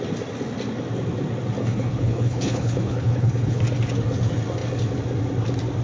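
X 2800 railcar's diesel engine running in a steady low drone as the train moves slowly, with a few short clicks about two and a half and three and a half seconds in.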